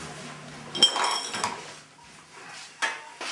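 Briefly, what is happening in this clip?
Dishes and cutlery clinking and rattling on a table.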